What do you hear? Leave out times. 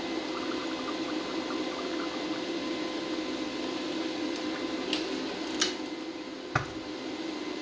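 Hydrogen gas from a water-electrolysis unit bubbling steadily through a glass of water, over a faint steady hum.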